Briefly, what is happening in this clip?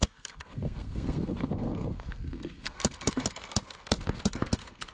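Pump paintball markers firing during a one-on-one game.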